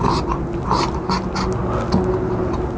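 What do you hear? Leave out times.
Scissors snipping through shirt cloth along a chalk line: a series of short, crisp cuts at an uneven pace.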